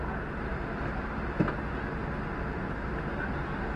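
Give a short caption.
Fire engine's diesel running steadily, a low drone under general road-scene noise.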